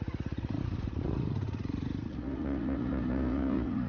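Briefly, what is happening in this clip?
KTM 250 XCF four-stroke single-cylinder dirt bike engine under way, revving up and dropping back again and again as the rider works the throttle and shifts.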